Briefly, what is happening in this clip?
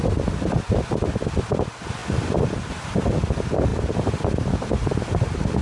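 1980s Envi-Ro-Temp 12-inch oscillating desk fan switched to high speed and running fast.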